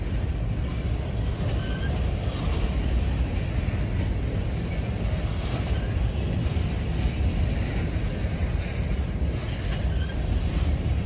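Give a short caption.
Grain train's covered hopper cars rolling past on the rails: a steady low rumble of steel wheels on track, broken by a few louder clanks, and faint brief wheel squeals.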